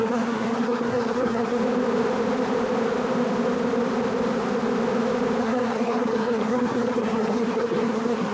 Essaim d'abeille noire sur une branche, gros plan.
Quelques oiseaux.
Ouessant, Bretagne, France, été 2021.
Recorded with Schoeps MS, reduced to LR stereo
recorded on Sounddevice 633
Black-bees swarm on a branch, close-up